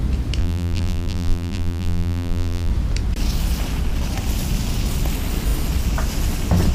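Aerosol can of expanding foam dispensing through its straw nozzle: a soft steady hiss that starts about halfway through, after a few faint clicks.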